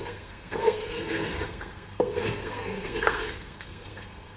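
A wooden spoon stirring and scraping tomato paste frying in a metal pot, in several strokes, with a sharp knock of the spoon against the pot about two seconds in.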